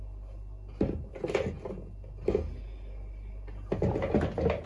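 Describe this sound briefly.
Sliced carrots and onion pushed off a wooden cutting board into a pot: a few separate soft knocks as pieces and the board edge land.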